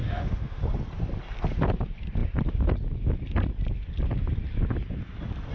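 Wind buffeting the microphone: a loud, low rumble broken by frequent irregular gusts.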